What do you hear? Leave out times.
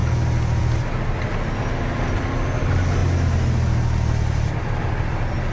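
Tata 3118 truck's diesel engine running under way, heard inside the cab as a loud low drone.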